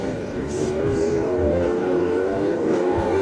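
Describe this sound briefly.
Engines of 500 cc kart cross buggies racing on a dirt track, their pitch rising and falling continually as they rev through the corners.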